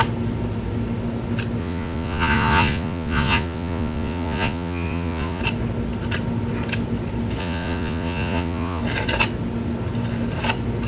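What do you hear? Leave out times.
Metal palette knife spreading and scraping modeling paste across a plastic stencil: faint, irregular scrapes and light taps, over a steady low hum.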